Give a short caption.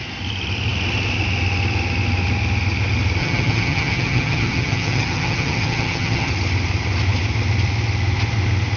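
Diesel engine of a GEK-class shunting locomotive running steadily as it slowly hauls a rake of passenger coaches past, with a high wheel squeal that falls in pitch.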